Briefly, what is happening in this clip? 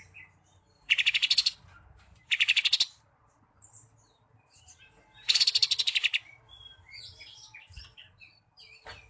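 Lesser green leafbird (cucak ijo mini) singing.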